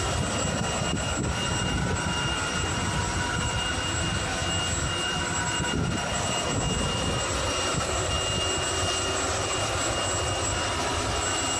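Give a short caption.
Erickson S-64 Air-Crane helicopter, built 1967, running on the ground with its main rotor turning: a steady high turbine whine over heavy rotor and engine noise.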